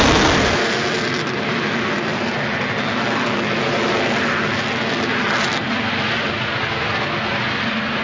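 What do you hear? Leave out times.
Lockheed U-2's jet engine heard with heavy wind rumble on the microphone.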